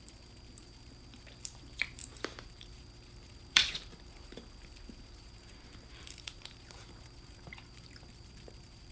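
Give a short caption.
Eating shellfish up close: scattered sharp clicks and crackles of shrimp, crawfish and crab shells being cracked and peeled, with chewing, over a steady low hum.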